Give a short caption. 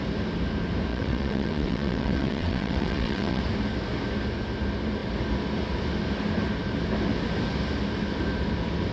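Seibu 6000-series electric train running, with the steady whine of its Hitachi GTO inverter and traction motors over a continuous rumble of wheels on rail.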